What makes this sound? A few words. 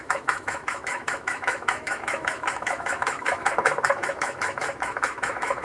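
fork whisking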